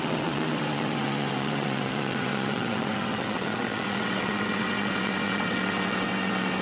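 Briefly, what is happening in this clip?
KTM 890 Duke R's parallel-twin engine running through an HP Corse Evoxtreme 310 exhaust with its dB killer fitted, under way on the road.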